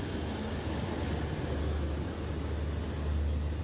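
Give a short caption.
State Railway of Thailand passenger train pulling out of the station, its coaches rolling past close by with a steady, loud low rumble and hum that holds throughout.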